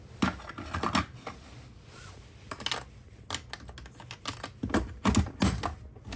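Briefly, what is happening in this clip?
A run of sharp, irregular clicks, clinks and knocks from making a capsule espresso: a porcelain cup and saucer being handled and set down, aluminium Nespresso capsules taken from a clear plastic box, and the capsule machine's lid lever clicked open and shut.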